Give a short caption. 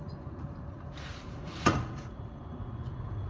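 Hands shaping wheat-dough balls and pressing them flat on a steel plate. A handful of sharp clinks come from glass bangles and a ring knocking against each other and the plate.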